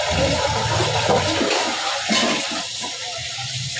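Tap water running into a sink while a metal pan is washed, with a few sharp knocks of the pan.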